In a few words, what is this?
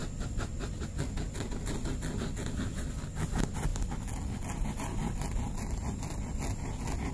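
cat licking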